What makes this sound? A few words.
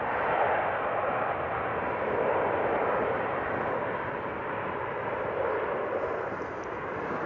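jet airliner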